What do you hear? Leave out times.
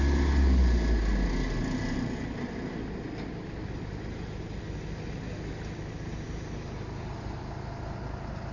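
Heavy truck's diesel engine pulling a house on a multi-axle removal trailer, running with a deep steady drone.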